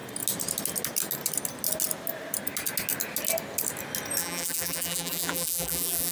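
Computer keyboard being typed on: irregular, quick key clicks as a line of code is entered, with a few sharper strikes.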